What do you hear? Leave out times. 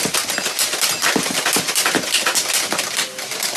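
Rapid, irregular clatter of Nerf blasters firing and foam darts striking the plastic targets of a LEGO dueling tree, with the hinged LEGO target paddles clacking as they swing over to the other side.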